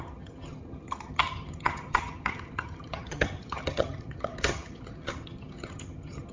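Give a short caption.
A Belgian Malinois chewing a beef rib bone: irregular sharp cracks and crunches as his teeth work the bone, coming in bunches with short pauses between.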